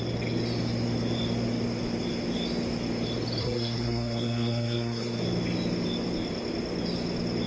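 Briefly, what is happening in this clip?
Crickets chirring steadily, with short chirps scattered over them, above a steady low hum.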